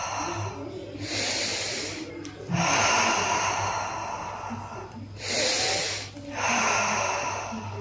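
A woman's deep cleansing breaths, slow and audible: each long breath of about two seconds is followed by a shorter, sharper one, about three times over.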